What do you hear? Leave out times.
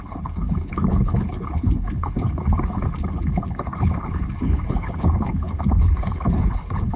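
Water splashing and rushing against the bow of a kayak moving through choppy sea, with gusty wind on the microphone.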